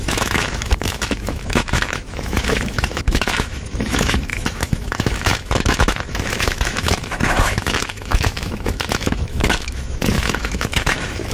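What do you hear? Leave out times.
Blocks of gym chalk crushed and crumbled between the hands over a tray of chalk powder: dense, continuous crunching and crackling as the chunks snap apart and grind into powder.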